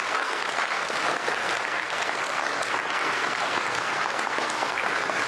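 Audience applauding steadily, a dense, even clapping that fills the hall.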